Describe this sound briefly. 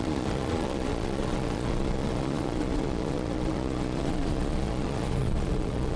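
Cabin sound of a New Flyer XDE40 hybrid city bus under way, with its Cummins L9 diesel and Allison EP40 hybrid drive running.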